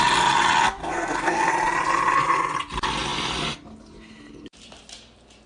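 Rottweiler growling and grumbling loudly with its mouth open, in a few long stretches that stop about three and a half seconds in.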